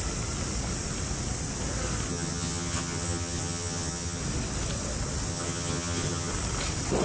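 Insects buzzing in a steady, high drone, with a short rustle right at the start and a louder one near the end.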